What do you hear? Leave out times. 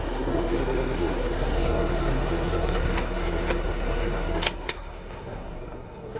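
Cummins diesel engine of a 2009 Peterbilt 367 crane truck running steadily with a deep, even hum.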